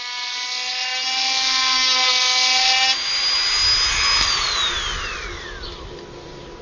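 Handheld electric rotary tool running against a wooden cross blank with an even motor hum for about three seconds. It then runs free with a single high whine, which falls steadily in pitch as the tool is switched off and winds down.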